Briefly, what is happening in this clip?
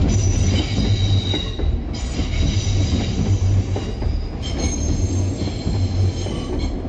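A train running on the rails: wheels clicking over the rail joints over a steady rumble.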